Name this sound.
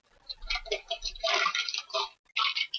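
plastic wrapper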